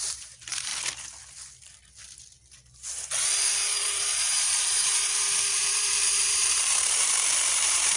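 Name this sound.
chainsaw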